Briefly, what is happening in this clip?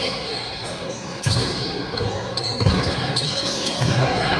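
Basketball dribbled and bouncing on a hardwood court in a large sports hall, in short repeated strikes, with voices in the hall throughout.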